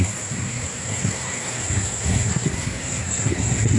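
A steady high-pitched insect trill over irregular low rumbling of wind on the microphone.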